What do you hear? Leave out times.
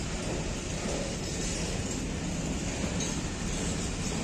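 Freight train of covered hopper wagons rolling past at steady speed: a continuous loud rumble of steel wheels on rail, with faint repeated clacks over the rail joints.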